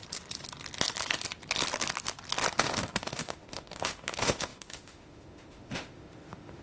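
Shiny foil wrapper of a trading-card booster pack crinkling and tearing as it is torn open by hand. The crackling is dense for about five seconds, then dies down, with one more brief rustle near the end.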